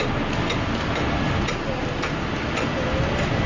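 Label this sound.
knife chopping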